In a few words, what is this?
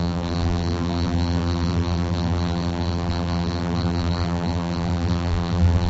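insect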